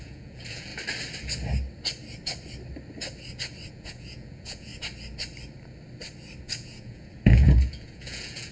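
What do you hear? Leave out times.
Rubber bulb air blower puffing air over camera lens elements in a few short hisses, among small clicks and taps of lens parts being handled.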